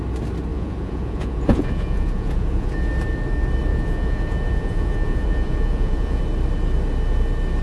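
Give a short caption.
Lamborghini Gallardo's V10 idling while parked, heard from inside the cabin.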